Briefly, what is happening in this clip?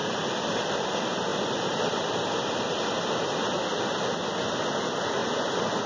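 Small rocky waterfall rushing steadily, white water pouring down over the rock.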